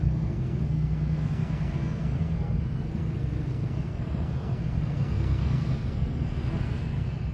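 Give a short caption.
Steady low mechanical rumble, like motor vehicle engines running, holding level without a break.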